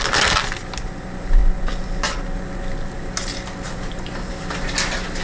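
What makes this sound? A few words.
wrapper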